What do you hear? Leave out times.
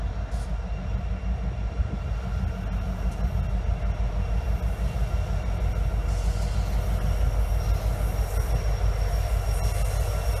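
BNSF freight train rolling past, its diesel locomotive and freight cars making a steady, heavy low rumble. Thin high wheel squeal runs through it, with a few brief sharp clanks.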